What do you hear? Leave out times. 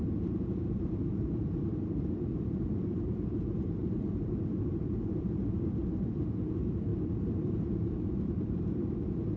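Steady low drone of cabin noise inside a Boeing 737-800, the sound of its CFM56 jet engines and airflow heard through the fuselage, holding level without rising or falling.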